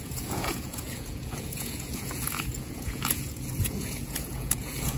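A cow grazing close up: irregular short tearing and crunching sounds as it bites off and chews grass.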